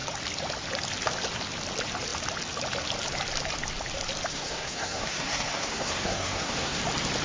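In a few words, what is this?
water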